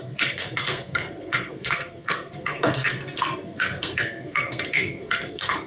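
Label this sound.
spoon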